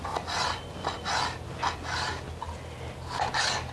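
Kitchen knife slicing jalapeño peppers into strips on a wooden cutting board: a series of faint cutting strokes with light knocks of the blade on the board, the sharpest about three and a half seconds in.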